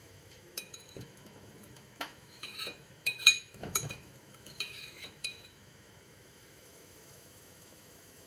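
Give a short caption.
Metal ladle clinking and scraping against the side of an aluminium pot while stirring soup.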